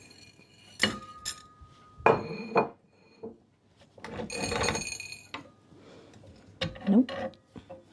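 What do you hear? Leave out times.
Cast iron hand-cranked grain mill being adjusted and turned in short goes, giving metal clinks, knocks and scrapes.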